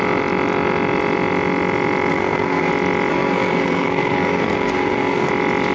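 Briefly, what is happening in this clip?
Small battery-powered bait-bucket aerator pump humming steadily, keeping air going into the live bait bucket. A few sharp clicks and taps and two short hissy bursts come over it as fishing tackle is handled.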